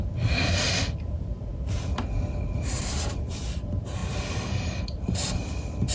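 A marker rubbing across a scratch-off lottery ticket in a few faint short strokes, crossing out letters on the crossword grid.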